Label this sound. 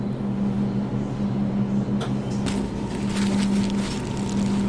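appliance hum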